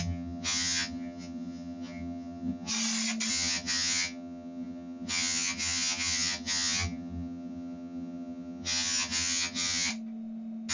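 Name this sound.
spray paint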